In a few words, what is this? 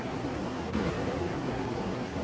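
noise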